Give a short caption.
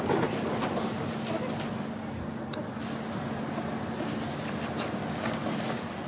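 A steady mechanical hum with a low, even drone running under a wash of background noise, with a few faint short sounds on top.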